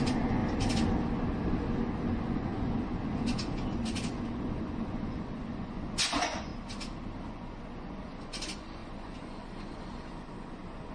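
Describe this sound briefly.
KiHa 32 diesel railcar heard from inside the cab, its running and wheel rumble dying away as it slows to a stop at a station platform.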